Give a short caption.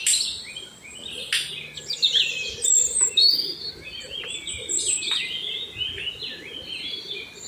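Many wild birds chirping and calling over one another, in bursts of quick high chirps and sweeping calls that swell and fade, with a few sharp clicks in between.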